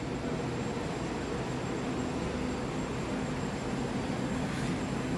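Steady hum and whir of an 81-765 'Moskva' metro train standing at the platform with its doors open, its onboard equipment running while it waits to depart.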